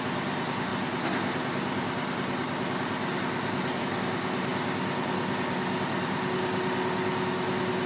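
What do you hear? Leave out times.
Fire engine diesel engines running steadily at the fireground, a constant drone.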